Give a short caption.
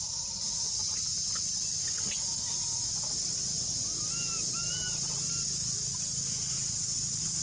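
Infant long-tailed macaque giving short, arched squeaky calls again and again, calling for its mother to nurse.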